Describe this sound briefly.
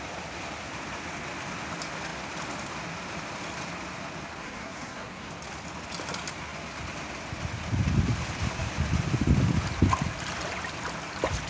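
Water pouring and splashing over a smartphone, a steady rushing hiss.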